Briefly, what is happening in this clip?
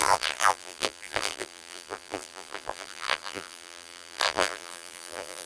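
Hands brushing sawdust and shifting a wooden cutting board on the worktable: scattered light scrapes and knocks.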